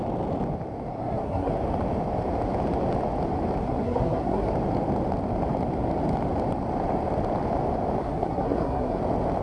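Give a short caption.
Wind noise buffeting the camera microphone during a parachute descent under canopy.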